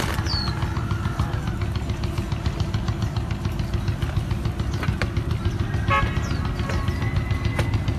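Steady low outdoor rumble, with a few short bird chirps and a brief tooting beep about five and a half seconds in.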